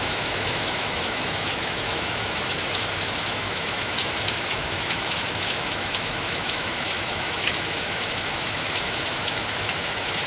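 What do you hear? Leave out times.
Heavy rain pouring down steadily: a dense, even hiss dotted with the ticks of single drops.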